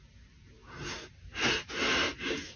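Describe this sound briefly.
A dog sniffing and snuffling close up at a person's face: irregular little clusters of short, noisy breaths.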